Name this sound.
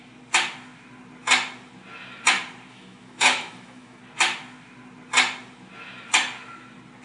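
clock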